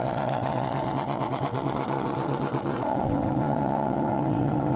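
The 2016 Ginetta LMP3's Nissan quad-cam V8, freshly started, running steadily at idle. Its note changes slightly about three seconds in.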